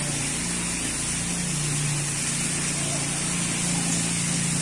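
A motor running steadily, a low even hum, under a constant high hiss.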